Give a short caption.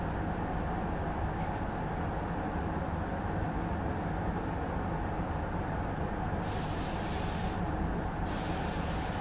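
Steady running of a paint spray booth's ventilation, with a higher hiss of compressed air from a spray gun on top.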